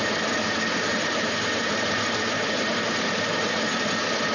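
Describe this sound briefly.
Metal lathe running at a steady speed, its chuck spinning a short steel bar while it is turned down. The machine makes a loud, even noise with a steady high whine through it.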